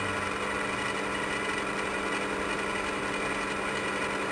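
Electric motor of a benchtop machine running steadily, spinning a three-jaw chuck at a constant speed; a steady hum with several even tones.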